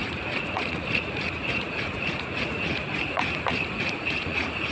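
Flowing river water with a steady high-pitched hum over it, and three short sharp chirps: one under a second in, then two close together a little past three seconds.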